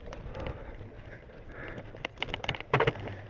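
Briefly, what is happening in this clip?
Bicycle ridden over a rough, leaf-covered dirt trail: steady rolling noise from the tyres, with frequent irregular knocks and rattles as the bike hits bumps.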